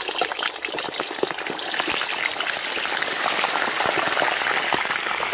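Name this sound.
deep frying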